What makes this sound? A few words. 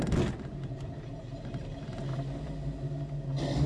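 car engine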